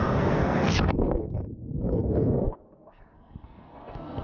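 A wave-pool wave breaking, with rushing water. About a second in the sound turns muffled, as heard from under the water, with gurgling and sloshing. Near the three-second mark it drops to a quiet underwater hush, then rises again.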